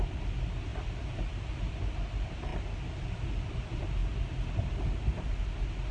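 Inside a moving car's cabin on a wet road: a steady low rumble from the car and its tyres, with the windshield wipers running.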